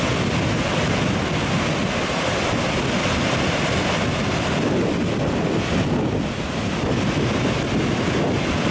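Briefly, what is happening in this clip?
Goðafoss, a wide horseshoe-shaped waterfall, giving a steady rush of falling water.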